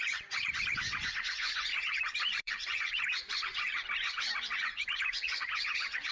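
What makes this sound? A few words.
bulbul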